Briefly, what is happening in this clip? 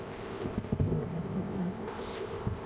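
A swarm of honeybees buzzing: many wings together in one dense, steady drone.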